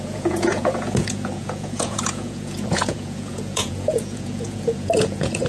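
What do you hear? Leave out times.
Small clicks and knocks as a glass jar of sweet-simmered chestnuts and its lid are handled and chestnuts and syrup drop into a plastic mixing bowl.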